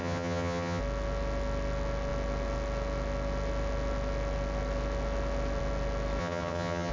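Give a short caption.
Steady electrical mains hum with several fixed tones over a constant hiss, unchanging throughout.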